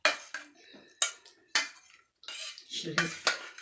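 Metal spoon clinking and scraping against a stainless steel saucepan as broth is spooned out, a series of sharp clinks with short gaps between them.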